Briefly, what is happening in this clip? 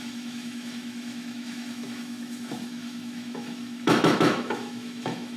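Rice sizzling as it fries in butter in a pot, stirred with a spoon, over a steady hum.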